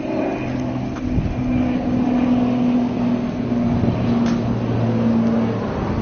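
Street background noise with the steady low hum of a running motor.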